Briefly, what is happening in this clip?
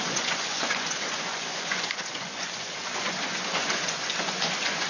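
Hailstones pelting down in a heavy hailstorm: a dense, steady hiss dotted with many sharp ticks and clicks of single stones striking.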